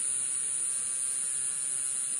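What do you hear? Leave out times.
Angle grinder running against a metal rod that spins in a drill press chuck, which stands in for a lathe: a steady hissing grind with a high whine.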